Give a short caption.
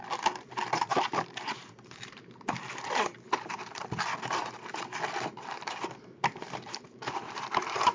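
Foil-wrapped trading card packs and a cardboard hobby box being handled as the packs are pulled out.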